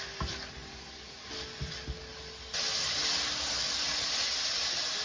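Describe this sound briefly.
Diced courgettes sizzling in oil in a steel pan, with a few short knocks of the spatula against the pan as they are stirred.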